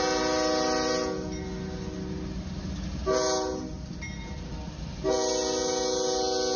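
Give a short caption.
CSX diesel locomotive air horn blowing for the grade crossing in four blasts.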